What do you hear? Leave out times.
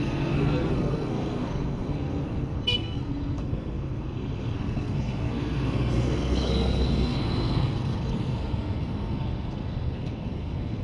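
City street traffic: motorcycle, tricycle and car engines running and passing.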